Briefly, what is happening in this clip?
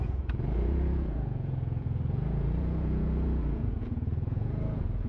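Small motor scooter engine running while riding at low speed, its pitch rising and falling several times with the throttle.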